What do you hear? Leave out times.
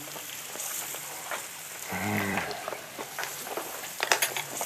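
Marinated beef ribs sizzling on a hot iron plate.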